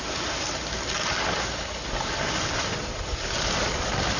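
Cut fan-palm leaves rustling as they are gathered by their stems and lifted into a bundle, with one louder rustle a little over a second in.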